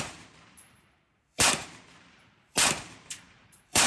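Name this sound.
rifle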